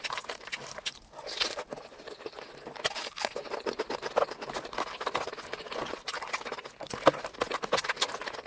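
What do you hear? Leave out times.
Close-miked ASMR eating sounds: fingers squishing rice into wet curry and mouth-open chewing, making a dense, irregular run of small wet clicks, smacks and crackles.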